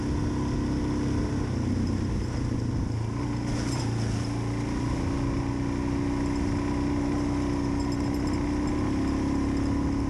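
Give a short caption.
Single-cylinder dual-sport motorcycle engine running at steady cruising speed, heard from on board with heavy wind rumble on the microphone.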